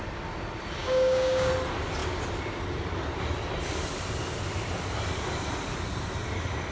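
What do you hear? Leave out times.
Rumble of an R62A subway car running on the rails, heard from inside the car, with wheel and rail noise.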